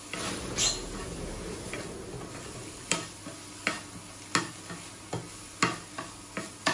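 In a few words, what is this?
spoon in pan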